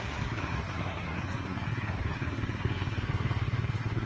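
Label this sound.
road traffic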